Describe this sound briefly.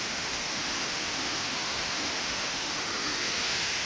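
Small forest waterfall pouring down a rock face into a shallow pool: a steady rush of falling water.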